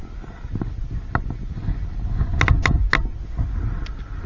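Handling noise as a small catfish is taken in hand: a few sharp clicks and knocks, the loudest three close together about two and a half to three seconds in, over a low rumble.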